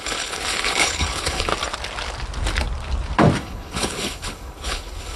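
Parts and packaging being handled in a cardboard box: light rustling of a plastic hardware bag, then one sharp knock about three seconds in, followed by a couple of small clicks.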